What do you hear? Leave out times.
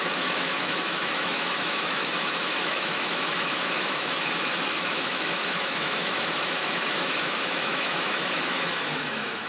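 Bolde Super Processor's electric motor spinning its citrus-juicer reamer while a lemon half is pressed onto it.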